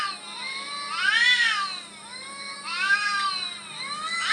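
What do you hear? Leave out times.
Domestic cat yowling in a fight standoff.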